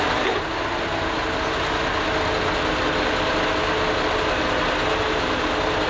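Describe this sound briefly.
Doosan DX225LC excavator's diesel engine and hydraulics running steadily under load, with pitched tones that rise and fall as it digs, swings and dumps soil into a dump truck.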